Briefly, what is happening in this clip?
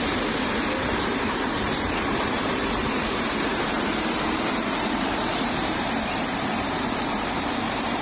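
Electric fan in a wire-caged frame running steadily with an even rush of air, blowing the loose skins off shallot seed bulbs as they are poured down through its airflow.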